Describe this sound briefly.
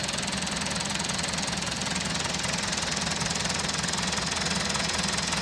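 Farm tractor engine running steadily while reversing a boat trailer down a ramp, growing louder as it comes closer.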